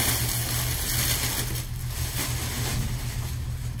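Cardboard shipping box being opened by hand: continuous rustling and scraping of the cardboard and packing, which stops abruptly near the end.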